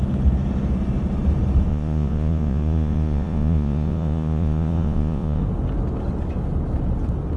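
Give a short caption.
A car driving along a road, heard from inside the cabin: a steady low engine hum over road rumble.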